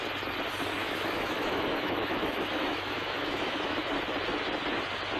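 Static hiss over a radio channel: a loud rush of noise that cuts in suddenly and cuts off about six seconds later.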